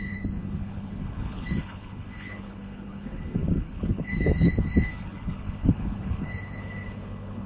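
Tugboat's onboard machinery humming steadily with a low, even drone. Several thumps come between about three and a half and six seconds in, and short high beeping tones sound now and then.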